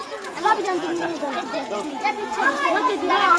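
A group of children talking and calling out over each other, a lively chatter of young voices.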